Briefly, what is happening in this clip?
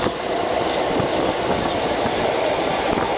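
Siemens-propelled R160B subway car heard from between two cars.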